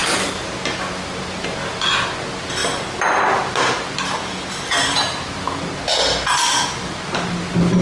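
A metal spoon scraping and clinking against a nonstick frying pan, with a wooden utensil, as rice and vegetables are stirred together; irregular scrapes and clinks, busiest near the end.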